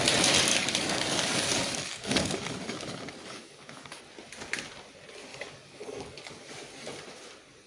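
Jackfruit slices deep-frying in hot oil, sizzling loudly from just after the start for about two seconds. The sizzle then drops to a quieter hiss with scattered crackles and clicks.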